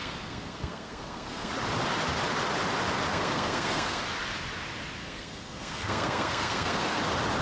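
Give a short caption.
Sea waves breaking on a beach.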